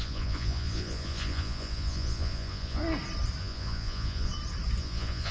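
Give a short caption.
A steady high-pitched insect drone with birds calling over it.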